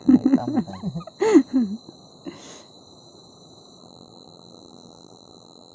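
Crickets chirring steadily in a night-time chorus over a low hiss, with a man's voice heard briefly in the first two seconds.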